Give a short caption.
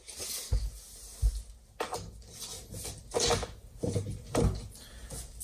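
Irregular knocks and clunks, as of wooden doors and their hardware being handled.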